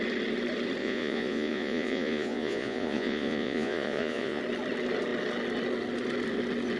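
Bullet-style personal blender running steadily with its cup pressed down, grinding a thick raw chicken mixture into a paste; a constant motor hum with a high whine over it.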